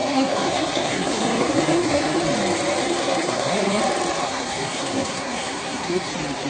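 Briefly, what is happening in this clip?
HO-scale brass model steam train running past.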